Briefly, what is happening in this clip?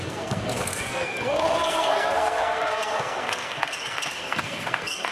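Sabre fencing bout: quick footwork and blade contacts on the piste make short sharp clicks and knocks throughout.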